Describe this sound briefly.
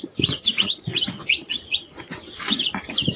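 A brood of young chicks peeping continuously: many short, high cheeps overlapping, with scattered light taps.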